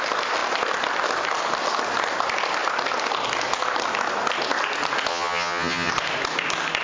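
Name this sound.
applause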